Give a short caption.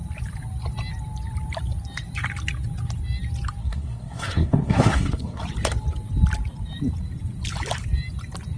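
Hands groping through shallow muddy paddy water.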